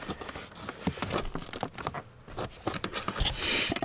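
Pliers working a broken plastic gas-pedal bracket out of a car's floor: irregular clicks, snaps and scrapes of plastic, metal tool and carpet.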